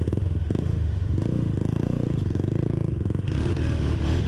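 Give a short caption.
Several dirt-bike engines, among them a Honda CRF's single-cylinder four-stroke, running and being revved close by as the riders work their way up a steep dirt-trail climb.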